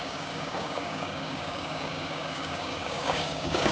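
Chicken frying in a pan with a steady hiss over a low hum. From about three seconds in, a wooden spatula stirs and scrapes the pan as curry leaves go in, with louder sizzling and knocks.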